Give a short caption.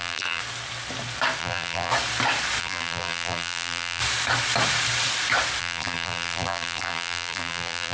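A metal spoon stirring a thick tomato-and-onion masala frying in an aluminium wok.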